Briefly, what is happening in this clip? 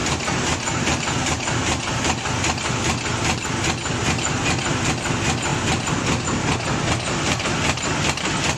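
XZT-150W full-servo paper bowl forming machine running at production speed, about 150 bowls a minute.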